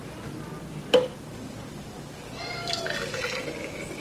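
A single light clink about a second in, then celery juice poured faintly from a glass measuring cup into a glass mason jar during the last second and a half.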